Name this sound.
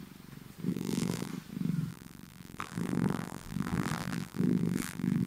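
cat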